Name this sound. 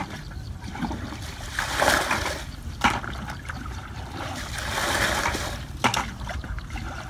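water bailing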